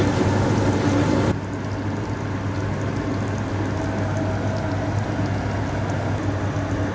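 A pot of pork stew in sauce simmering on a gas stove, a steady bubbling hiss over a constant low hum. About one and a half seconds in, the sound drops abruptly to a quieter take of the same simmering.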